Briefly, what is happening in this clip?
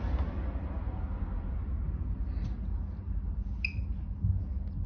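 Geiger counter ticking as it detects counts.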